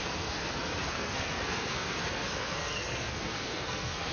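Freight cars rolling past, a steady even rush of steel wheels on rail with no distinct clicks or tones.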